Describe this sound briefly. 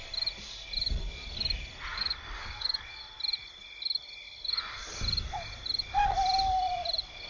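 Crickets chirping in a steady, evenly spaced rhythm, with a few short falling hoot-like calls and a deep rumble underneath that comes and goes.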